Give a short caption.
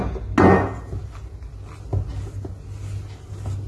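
Three sharp knocks of kitchen bowls: flour is tipped from a small ceramic bowl into a stainless steel mixing bowl, the ceramic bowl is set down, and the steel bowl is steadied on the counter, with soft clicks of a gloved hand working the flour into the batter between them. A low steady hum underneath.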